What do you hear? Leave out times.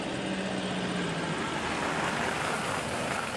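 A road vehicle passing close by.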